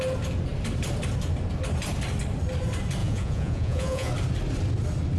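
Tram running along its track, heard from inside the car: a steady low rumble with many short clicks and rattles.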